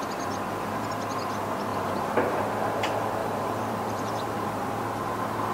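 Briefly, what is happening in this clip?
Small birds giving short, high chirps in scattered groups over a steady outdoor hum.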